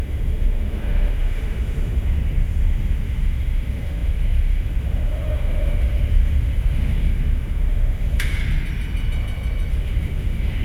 Strada Izvor, București, Romania - exhibtion ambience Causescu Palace
another ambience from the Center of Contemporary Art